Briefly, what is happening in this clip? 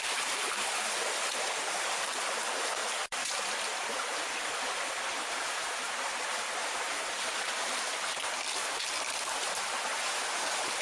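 Shallow creek running over stones, a steady rushing hiss.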